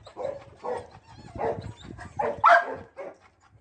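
Dogs barking in a quick irregular series of six or seven barks, with one higher, louder bark about two and a half seconds in.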